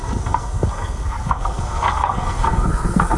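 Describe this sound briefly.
Muffled underwater sound from a camera held below the water's surface: a steady low rumble of moving water with many small clicks and pops scattered through it.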